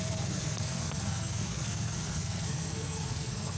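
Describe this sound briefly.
Steady low rumble of an engine running, easing off slightly, with a thin steady high-pitched whine above it.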